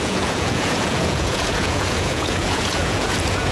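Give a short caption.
Floodwater sloshing and splashing as vehicles wade through a flooded street, with wind buffeting the microphone.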